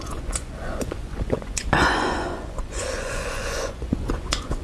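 A person noisily slurping spicy malatang broth off a metal spoon: two long airy slurps, the louder one about two seconds in, among small clicks of spoon and mouth.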